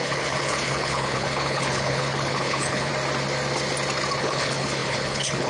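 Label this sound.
bulldozer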